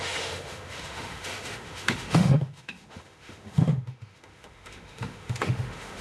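Close handling noise while a brake caliper bracket is fitted onto a truck's front wheel hub: a rustle of jacket fabric brushing right at the microphone, then several low thumps as the heavy bracket is worked into place.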